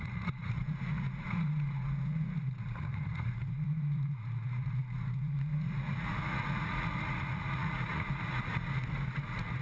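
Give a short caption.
Polaris RZR XP 900 side-by-side's parallel-twin engine running hard, heard from inside the open cab.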